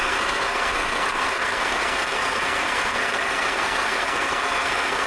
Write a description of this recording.
SU42 train after modernization standing on the platform. The recording comes from a sound walk around the Zawarcie district. Sound captured with ZOOM H1.